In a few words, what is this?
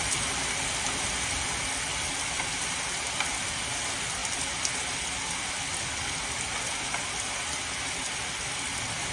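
rain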